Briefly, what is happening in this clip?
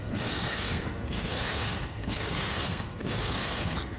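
KN95 mask-making machine running.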